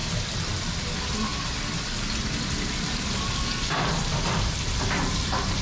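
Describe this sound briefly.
Curry masala frying steadily in a pot, with hot water just added, as it cooks down for a Guyanese curry.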